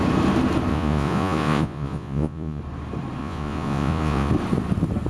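Fishing boat's engine running steadily under wind buffeting the microphone. The wind noise drops away suddenly about one and a half seconds in.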